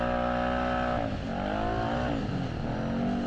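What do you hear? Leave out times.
Racing ATV engines revving hard and dropping off again and again as the riders accelerate and shift, with several engines overlapping.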